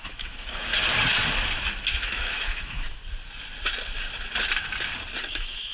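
Old wooden garage door being hauled up open by hand, scraping and rattling for a couple of seconds with scattered clicks, then a high steady squeal near the end.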